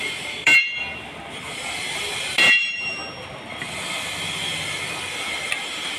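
Three sharp metal-on-metal strikes, each ringing briefly, spaced about one and a half to two seconds apart, over a steady mechanical din of workshop machinery.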